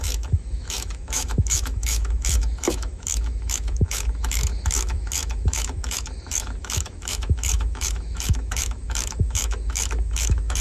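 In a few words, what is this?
ratchet wrench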